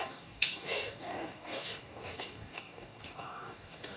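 Close-up mouth sounds of eating: irregular chewing and lip smacking on a mouthful of rice and beef, with a sharp click a little after half a second in.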